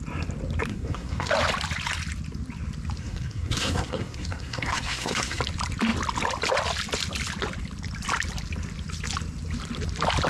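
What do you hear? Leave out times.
Rubber boots squelching and sucking through soft, wet mud, with hands digging in the mud: irregular wet slaps and splashes.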